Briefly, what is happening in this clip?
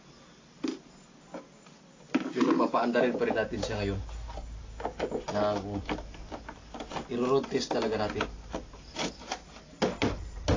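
Light clicks and knocks of plastic as the battery compartment cover is handled and fitted into a Honda BeAT scooter's floorboard.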